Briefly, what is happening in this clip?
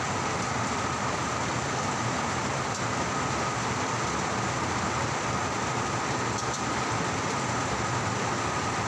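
Heavy rain falling steadily, a dense even hiss with no let-up, with thin steady high-pitched tones running through it.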